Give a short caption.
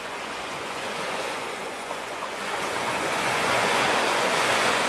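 Small waves breaking and washing up a sandy beach.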